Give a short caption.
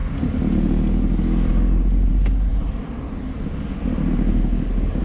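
A car's engine and tyre rumble heard from inside the cabin while driving.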